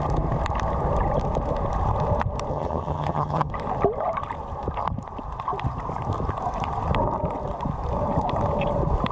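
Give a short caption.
Muffled, rumbling water noise picked up by an action camera in a waterproof housing under water, with frequent small knocks against the case.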